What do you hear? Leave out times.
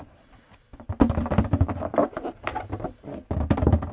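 Inflated latex balloons handled by hand: rubbing, squeezing and bumping of the rubber in about ten short bursts, no pop.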